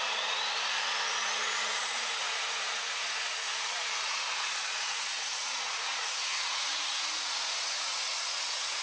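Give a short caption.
Super stock diesel 4x4 pulling truck's engine at full throttle under the load of the pulling sled.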